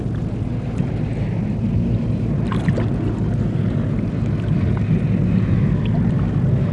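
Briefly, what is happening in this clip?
Shallow seawater sloshing and splashing as a person wades and reaches into it, with a few short sharp splashes, over a steady low hum.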